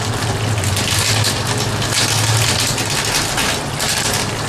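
Plastic spice packet crinkling and rustling in the fingers as garam masala is sprinkled out of it, irregular crackles over a low steady hum.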